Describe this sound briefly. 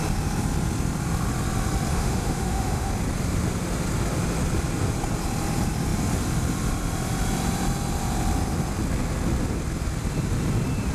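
2011 Kawasaki Ninja 650 parallel-twin engine running at road speed under a steady rush of wind noise, its pitch drifting gently up and down with the throttle.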